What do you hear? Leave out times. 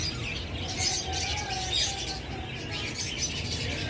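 Alexandrine parakeet chicks chirping, a busy run of many short calls.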